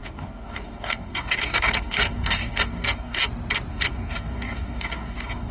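Irregular metallic clinks and rattles of small hardware being handled while mounting a sign on a truck, thickest about one and a half seconds in, over a steady low rumble.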